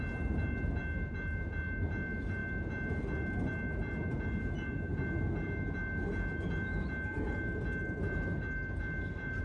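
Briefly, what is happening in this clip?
A long freight train's autorack cars rolling past close by as the train slows: a steady rumble and clatter of wheels on rail.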